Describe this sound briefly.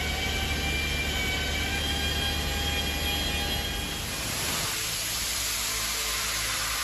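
Ultra-high-pressure (40,000 psi) water jet blasting plastic off an extruder screw: a shrill hiss and whine.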